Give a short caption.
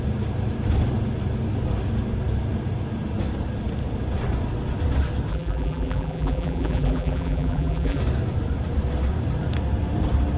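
MAN Lion's City A21 city bus driving, heard inside the bus: a steady low engine and road rumble, with faint whines that rise and fall in pitch a few times as it speeds up and slows, and a few brief clicks.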